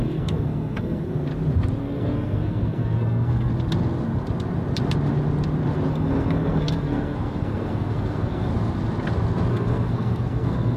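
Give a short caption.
VW Golf 6 four-cylinder turbodiesel (TDI) accelerating hard from a standstill, heard inside the cabin.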